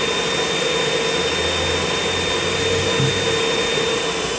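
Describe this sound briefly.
Electric stand mixer switched on and running, its beaters whipping eggs and sugar.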